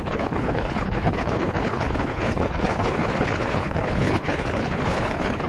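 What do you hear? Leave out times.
Strong storm wind on a mountain summit blowing hard and steadily, buffeting the microphone.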